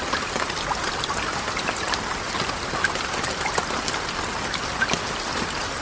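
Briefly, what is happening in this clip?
Steady rain falling on a lake: an even hiss of water with many small, distinct drop impacts throughout.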